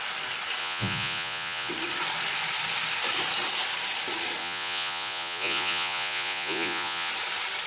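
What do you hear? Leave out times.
Jackfruit and chicken pieces sizzling as they fry in a cast-iron kadai.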